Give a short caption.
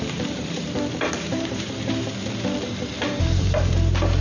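Sliced onion sizzling as it sautés in hot olive oil in a nonstick frying pan, stirred with a spatula that scrapes and taps against the pan now and then.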